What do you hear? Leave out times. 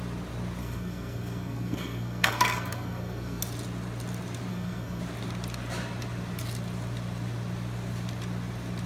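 Metal spatulas clinking and scraping on an ice-cream-roll cold plate several times, over a steady low machine hum.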